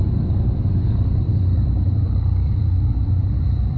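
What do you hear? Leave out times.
Steady, loud low engine rumble from the tender-boat and ship machinery, with a thin high-pitched whine held above it.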